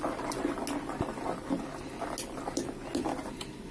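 A metal spoon stirring thick, raw minced adjika in a stainless steel pot: soft wet squelching, with several sharp clicks as the spoon knocks the pot.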